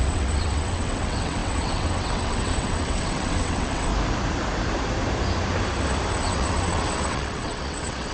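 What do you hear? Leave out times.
Street traffic: cars and buses running past, with a steady low rumble.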